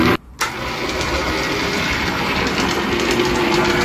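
HO-scale model streetcar's small electric motor whirring faintly and steadily as the car runs along the track, after a brief dropout about half a second in.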